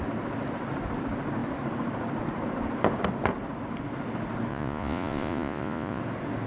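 Steady rushing background noise with a faint low hum, broken by two quick clicks about three seconds in.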